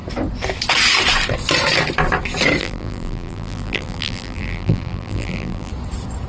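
Paper being handled and rustled on a tabletop for about three seconds, then a few light clicks and taps as the handling quietens.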